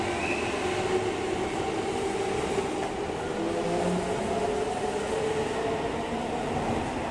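Chiba New Town Railway 9000 series subway train pulling out of an underground platform. Its motor whine climbs slowly in pitch as it accelerates, over a steady rumble of the wheels and the passing cars.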